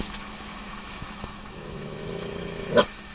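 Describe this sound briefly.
Siberian husky puppy growling briefly while it plays at a stiff shoe brush. A few sharp clicks and fainter ticks follow.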